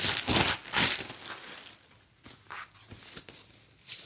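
Packaging being crinkled and rustled by hand as a parcel is unwrapped: a quick run of crackly bursts for about the first second and a half, then only a few faint rustles.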